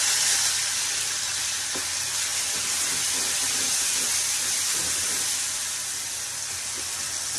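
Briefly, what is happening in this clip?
Ground tomato paste dropped into hot tempering oil in a metal kadai, sizzling loudly.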